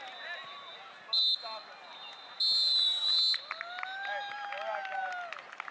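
Referee's whistle blown to end the half: a short sharp blast, then a longer blast of about a second. A drawn-out voice call and a few sharp clicks follow over background chatter.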